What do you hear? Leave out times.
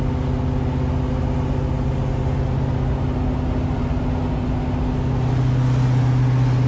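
A 1982 Chevrolet C10's 350 V8 with dual exhaust running steadily as the truck cruises on the highway, heard from inside the cab over tyre and road noise.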